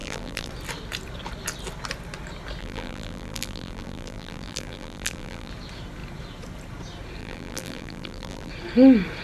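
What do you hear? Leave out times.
Chewing and crunching of crispy nacho cheese flavored hard taco shells, with scattered small crunches.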